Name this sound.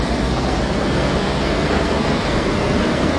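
river water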